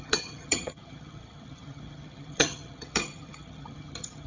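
Metal spoon clinking against a glass bowl while scooping, a handful of separate clinks with the loudest about two and a half seconds in.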